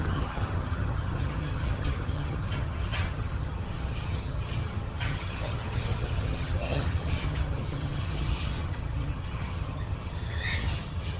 (binaural) some strange sounds coming form around the garbage containers. there was no one inside the place, and it didn't sound like rats. yet a lot of moving sounds were coming from the garbage bins. as if they were alive. i couldn't go inside to check as the room was locked. every once in a while people came to throw away their trash, slamming the door. quiet evening ambience of the housing estate.
22 April 2015, ~21:00